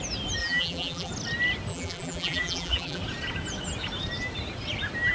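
Several birds chirping and calling together in quick, overlapping high chirps, with one short, slightly rising note repeated about once a second.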